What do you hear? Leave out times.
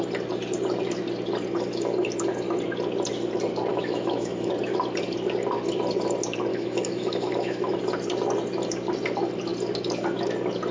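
Aquarium water trickling and dripping, with many small irregular drips over a steady low hum.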